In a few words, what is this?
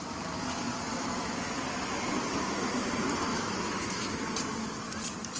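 vehicle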